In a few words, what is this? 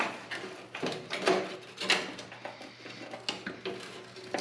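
fuel pump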